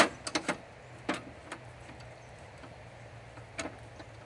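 Table saw blade guard being fitted into its storage clips under the side of the saw: a few sharp clicks and knocks in the first two seconds, then a faint steady low hum.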